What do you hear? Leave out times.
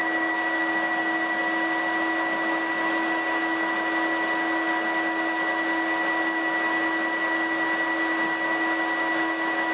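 Fume extraction and filter unit of a laser cutter running, really loud: a steady rushing blower noise with constant whining tones.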